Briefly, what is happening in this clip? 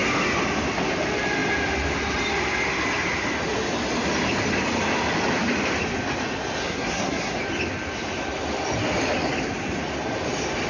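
Canadian National freight train rolling past at close range, with steel wheels clacking over rail joints and squealing on the rails.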